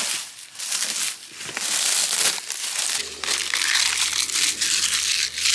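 Dry, papery birch bark crumpled and rubbed between the hands, a crisp crinkling and crackling, as it is worked into fire tinder.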